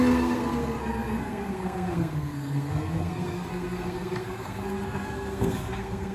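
Natural-gas engine of a Peterbilt 520 side-loading garbage truck pulling away. Its pitch dips about two seconds in and then climbs again as it accelerates off, growing fainter.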